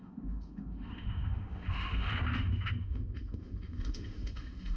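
Pool water churned by a paddling Samoyed, heard from an underwater camera: a muffled low rumble with sloshing and bubbling, scattered ticks and clicks, and a hissing rush strongest about two seconds in.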